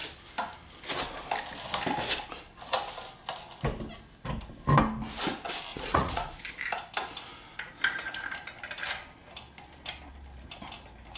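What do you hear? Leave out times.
A wheel and tyre being fitted to a front disc-brake hub: scattered metal clinks and knocks as the wheel goes on and lug nuts are threaded onto the studs.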